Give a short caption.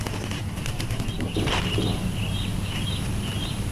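Rustling of green mustard-green leaves and stems and crumbling soil as the plants are pulled up by hand, with scattered clicks and crackles of handling close to the microphone.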